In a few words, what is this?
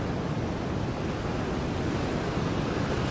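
ocean waves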